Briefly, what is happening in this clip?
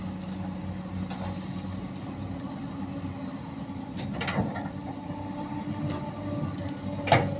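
Several crawler excavators' diesel engines and hydraulics running as they dig, a steady mechanical hum with a few sharp knocks, the loudest late on.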